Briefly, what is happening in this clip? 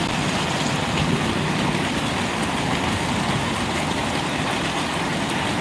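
Steady rushing noise of a muddy flash flood pouring across fields in heavy rain.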